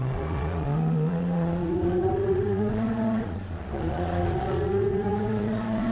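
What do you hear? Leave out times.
1979 Mazda RX-7 race car's engine at racing speed, revs climbing repeatedly and dropping sharply at each gear change.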